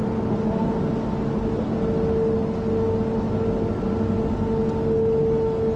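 Ocean Express cable-hauled funicular train pulling out of its station: a steady rumble under a constant hum, swelling slightly near the end.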